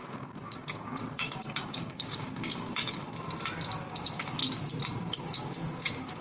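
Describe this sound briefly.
A small metal tin heated over a candle flame, giving off a dense run of irregular crackling and ticking clicks, over a low steady hum.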